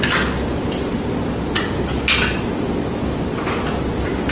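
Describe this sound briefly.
Plastic SSD tray of an XCubeNAS clicking as a 2.5-inch SSD is pressed into it, the tray's pins snapping into the holes on the drive's sides: a few sharp clicks.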